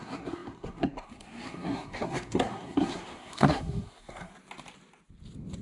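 Cardboard box being handled and opened by hand: rustling and scraping of the flaps with a run of irregular knocks, the loudest a sharp knock a little over halfway in.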